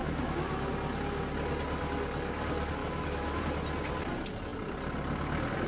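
Tractor diesel engine running steadily, heard close up from the driver's seat, with a short click about four seconds in.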